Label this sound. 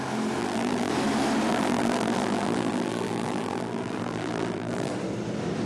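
race car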